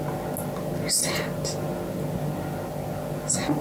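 Pet budgerigar's soft, raspy chatter: a few brief scratchy chirps, the loudest about a second in and another near the end.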